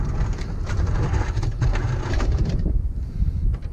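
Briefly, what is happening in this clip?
Heavy old Coca-Cola vending machine being handled by hand.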